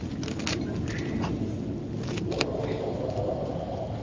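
Scattered light clicks and taps of cookware and meal-kit packets being handled, over a steady low rushing background.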